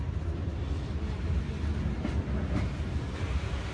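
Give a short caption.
Freight cars of a CSX mixed freight train rolling past: a steady low rumble of wheels on rail, with scattered clacks as the wheels pass over rail joints.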